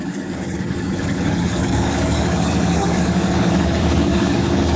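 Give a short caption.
MAN diesel railcar's engine opening up as the train pulls away.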